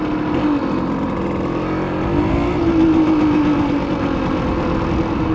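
Simson S51 moped's two-stroke single-cylinder engine, with a 60 cc cylinder, running under way and heard onboard. The engine note dips about half a second in, climbs again around two and a half seconds in, then holds steady.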